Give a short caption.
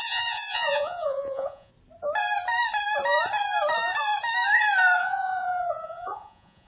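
Small Maltese–Shih Tzu mix dog howl-singing: long, wavering howls that rise and fall in pitch, in about five phrases with short breaks between them.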